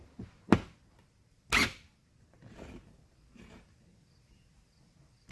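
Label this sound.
impact driver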